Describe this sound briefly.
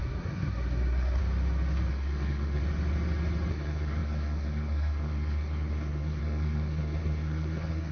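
Dennis Trident double-decker bus's diesel engine, with Voith automatic gearbox, pulling hard under way, heard from inside the passenger saloon as a loud, low drone.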